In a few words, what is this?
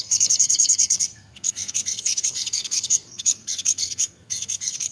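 sunbird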